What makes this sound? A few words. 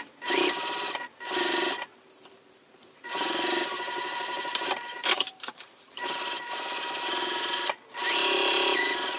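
sewing machine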